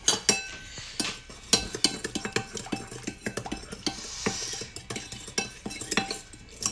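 Metal spoon stirring a thin seasoning sauce in a ceramic bowl, clinking and scraping against the sides in quick, irregular strikes, each with a brief ring.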